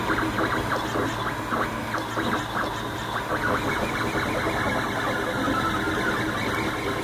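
3D printer's stepper motors buzzing and chattering through a rapid series of short moves as it prints, over a steady low hum.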